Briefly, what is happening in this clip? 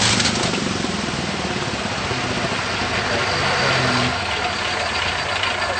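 Rolls-Royce Merlin V12 engine of a de Havilland Mosquito running steadily.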